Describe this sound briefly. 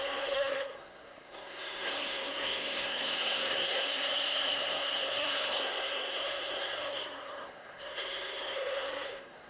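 Turning tool cutting into the wooden grip piece of a pen spinning on a lathe at about 1500 rpm, a steady scraping hiss of wood being shaved.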